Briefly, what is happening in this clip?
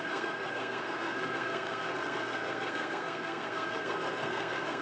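Vertical milling machine running.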